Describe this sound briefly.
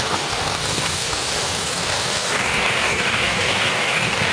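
Water poured in a heavy stream over cut fish strips in a plastic colander, splashing as the fish is rinsed.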